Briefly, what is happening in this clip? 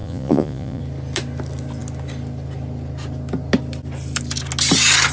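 Small clicks and taps from a MacBook Pro and tools being handled, with a few brief rubbing scrapes as the laptop is turned over and its lid opened, over a steady low hum.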